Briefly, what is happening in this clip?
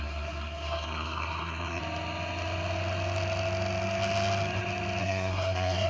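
Motorcycle engine running under way.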